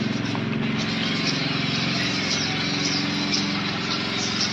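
An engine running steadily at a constant speed, heard as a low, even hum, with short high chirps over it.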